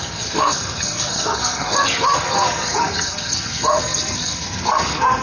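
Short, sharp animal calls, each rising and falling in pitch, come singly or in quick runs of two to four. Under them runs a steady train of high-pitched chirps, several a second.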